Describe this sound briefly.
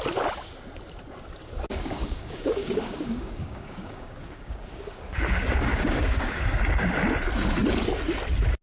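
Small sea waves lapping and washing on a sand-and-shingle shore, with wind buffeting the microphone. It swells softly a few times.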